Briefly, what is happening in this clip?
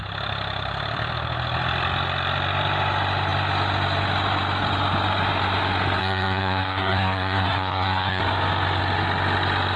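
Ford 4000 tractor engine running steadily while the tractor works the field with a rotary tiller.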